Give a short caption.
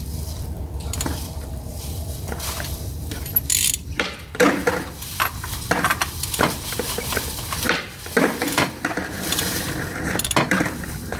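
Metal hand tools and parts clinking and knocking under a car, with irregular sharp clicks through the whole stretch over a steady low hum.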